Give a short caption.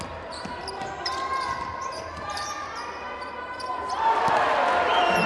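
Basketball bouncing on the court during live play in a large hall, with voices and crowd noise throughout.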